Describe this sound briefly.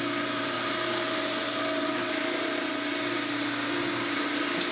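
Fish cake production machinery running with a steady mechanical noise.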